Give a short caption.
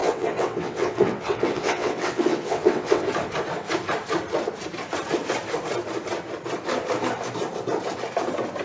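A painted panel being abraded by hand, sanding or scraping the paint with quick back-and-forth rubbing strokes. It runs in a steady scrubbing rhythm.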